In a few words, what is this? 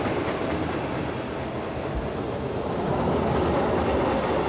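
freight train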